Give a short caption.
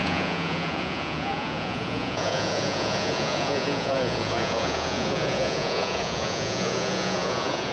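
Off-road trials vehicle's engine revving in repeated bursts.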